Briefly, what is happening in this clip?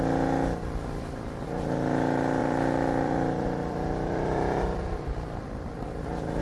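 Husqvarna Nuda 900's parallel-twin engine pulling up a twisty mountain pass, heard raw from on the bike.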